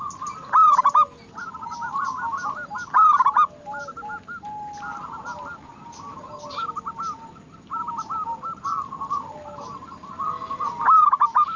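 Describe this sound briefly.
Local zebra dove (perkutut) singing.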